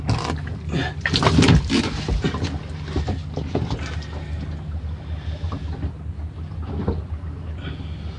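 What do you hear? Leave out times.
A boat's engine hums low and steady under a run of knocks and scuffs on the deck.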